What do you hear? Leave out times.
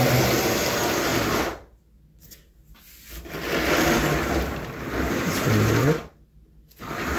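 HO-scale model locomotive's electric motor running in spurts.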